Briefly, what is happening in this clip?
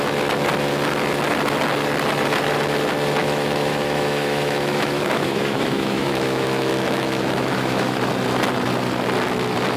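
Motorcycle engine running steadily under way.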